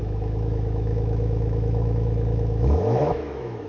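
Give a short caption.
Porsche Macan engine revved through its sport exhaust while parked.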